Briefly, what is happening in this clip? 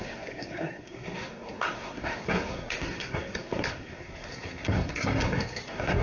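Indistinct voices of onlookers calling out, over sharp slaps and thuds of bare-skinned grappling on a cage mat.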